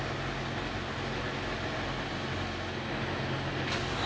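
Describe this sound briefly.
Semi truck's diesel engine running steadily as the truck rolls slowly, heard from inside the cab, with a low hum under road and cab noise.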